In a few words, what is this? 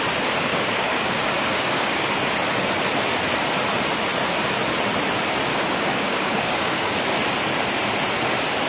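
waterfall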